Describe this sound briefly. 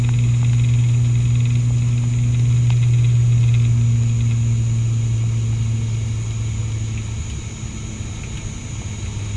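ATR 72-600 turboprop engine and propeller at takeoff power, heard from the cabin beside the propeller as the aircraft rolls down the runway, lifts off and climbs: a loud, steady, low propeller drone.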